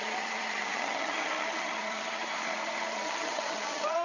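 Pickup truck doing a burnout: engine held at high revs with the rear tyres spinning, a loud steady whir of engine and tyre noise. Its steady engine tone breaks off about three seconds in, and a crowd starts whooping near the end.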